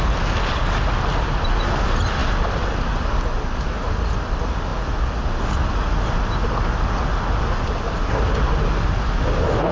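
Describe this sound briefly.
City street traffic with a steady rumble.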